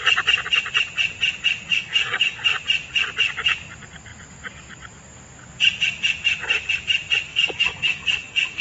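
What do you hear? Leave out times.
Young white-throated kingfishers calling.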